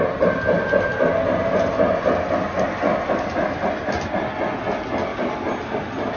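Three-rail O-gauge toy steam train running around the track: a fast, even clatter of wheels on the rails, growing a little quieter toward the end.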